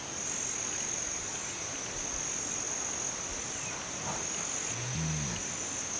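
Steady high-pitched insect chorus running throughout. A short low call comes in near the end.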